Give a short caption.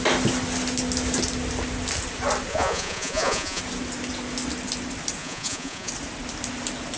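Handling noise at a rifle bench rest.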